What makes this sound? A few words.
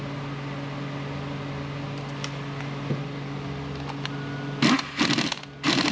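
impact wrench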